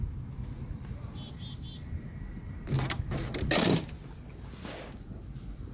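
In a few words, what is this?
handling noise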